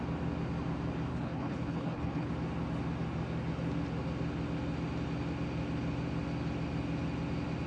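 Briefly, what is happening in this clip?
Street traffic noise with a steady low engine hum.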